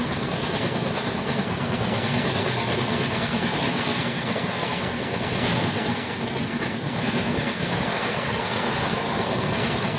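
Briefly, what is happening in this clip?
LHB passenger coach running at speed, heard from an open window: a loud, steady rumble and rush of wheels on the rails, with the knock of flat wheels.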